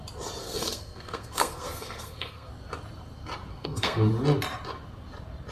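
Close-up eating sounds: a metal spoon scraping and clinking against a plate of rice noodles and greens, with chewing of water spinach, and a short low hum of voice about four seconds in.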